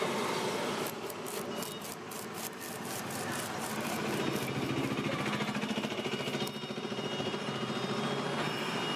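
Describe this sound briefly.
A knife shaving and slicing layers of rubber off a piece of old tyre, a continuous rough scraping.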